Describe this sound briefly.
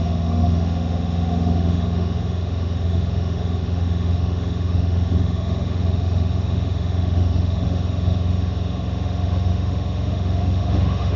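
Honda NC750X DCT motorcycle's parallel-twin engine running on the move, a steady low hum over road and wind noise.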